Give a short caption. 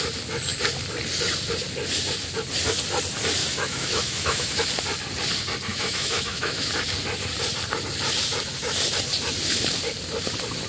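A dog panting steadily.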